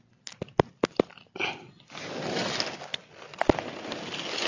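A few sharp clicks in the first second and a half, then rustling and crunching of dry grass and fallen leaves as a fish is handled and moved near the ground.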